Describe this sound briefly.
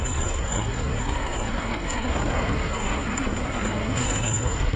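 Cannondale Scalpel full-suspension mountain bike descending a fast dirt trail: wind rushing over the microphone, with tyres on dirt and the bike clattering and rattling over bumps and roots.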